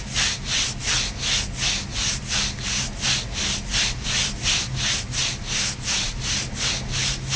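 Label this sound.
hands rubbing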